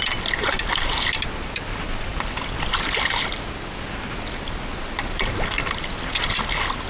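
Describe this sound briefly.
Water lapping and splashing around a kayak's hull, with scattered sharp clicks and knocks of fishing gear against the boat.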